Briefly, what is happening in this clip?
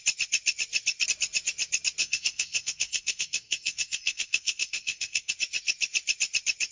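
Walang kecek (a bush cricket or katydid) stridulating.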